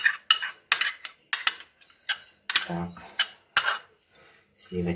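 A metal spoon clinking and scraping against a small porcelain bowl as melted butter is scraped out into a glass mixing bowl: a quick run of sharp clinks, about three a second, stopping about four seconds in.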